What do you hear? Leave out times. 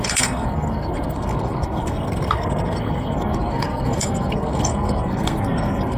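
Light clicks and knocks from an angler handling a float rod and centrepin reel while playing a hooked fish, over a steady outdoor background hiss.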